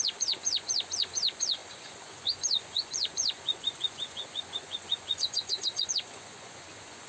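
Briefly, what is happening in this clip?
White-headed munia singing. A few single high chirps come first.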